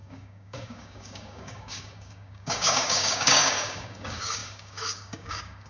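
Stainless-steel mixing bowl handled while batter is poured from it into a metal baking tray, with light clinks and a loud rasping scrape of metal about two and a half seconds in that lasts over a second. A steady low hum runs underneath.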